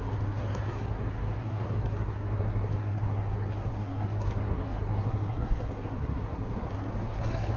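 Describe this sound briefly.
Steady low hum of a passing Project 588 river cruise ship's diesel engines over a wash of water and background noise.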